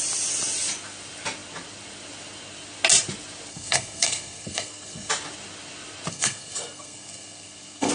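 A cat batting at a fluffy wand toy in a plywood cat bed: a short soft rustle, then a string of irregular sharp taps and knocks of paws and toy against the wood, the loudest about three seconds in.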